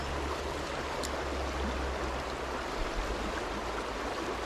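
Shallow river running fast over stones and gravel, a steady rush of water.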